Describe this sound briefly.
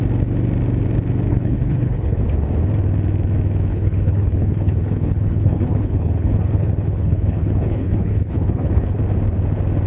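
A 2012 Victory Vegas 8-Ball's V-twin engine running at road speed, heard from the handlebars with wind rush.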